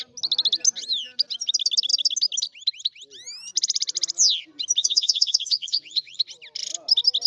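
European goldfinch singing: a long, fast run of twittering trills and rising whistled notes, with a short harsh buzzy note about six and a half seconds in.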